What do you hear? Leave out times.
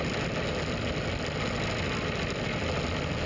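Mini sprint race car engines idling steadily, picked up close by the car's on-board camera.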